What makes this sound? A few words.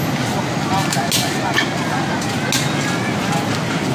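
ambience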